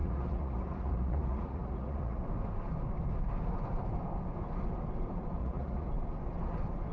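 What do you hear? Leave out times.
Steady road noise inside a moving car, picked up by a dashcam microphone: an even rumble of tyres and engine with no distinct events.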